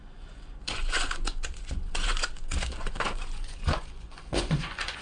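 Foil-wrapped trading card packs crinkling and rustling as they are lifted out of their box and set down, with a sheet of printer paper handled near the end.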